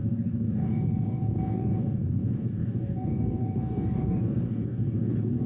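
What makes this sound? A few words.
train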